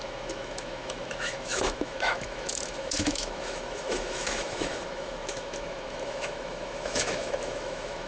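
A cardboard box being handled: scattered taps and knocks, the loudest a sharp knock about one and a half seconds in, over a faint steady hum.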